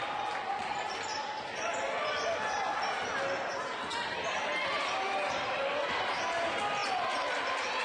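Basketball being dribbled on a hardwood court during live play, with repeated sharp bounces in a reverberant gym and voices throughout.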